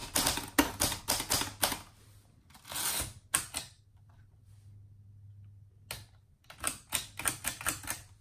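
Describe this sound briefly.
1947 Hermes Baby portable typewriter.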